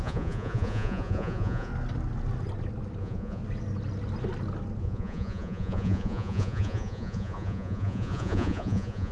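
A boat's engine idling steadily, with some wind noise on the microphone.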